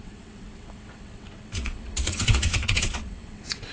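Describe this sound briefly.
Computer keyboard keys being pressed.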